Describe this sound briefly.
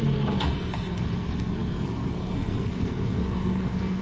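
Rear-loader garbage truck's diesel engine running raised during the packing cycle.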